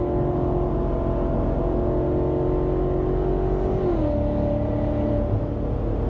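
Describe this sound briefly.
BMW F90 M5 Competition's twin-turbo V8 running under way.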